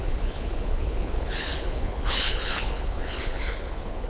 Sasino summer house - morning porch ambience
calm, sunny morning porch ambience in the summer house. (roland r-07)
pomorskie, RP, 11 June 2019